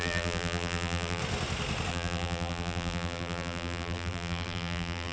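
Old Fiat tractor's engine running with a steady, rapid chug as it passes close by at low speed, towing a wagon.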